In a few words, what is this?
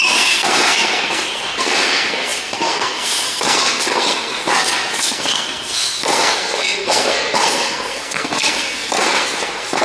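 tennis racket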